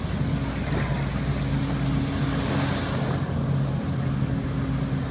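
Personal watercraft engine running with a steady hum as it pumps water to a rider's jet-propelled water flight rig skimming across the bay. Wind and lapping surf can be heard along with it.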